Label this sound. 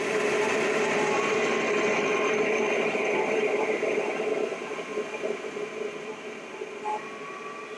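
laser engraver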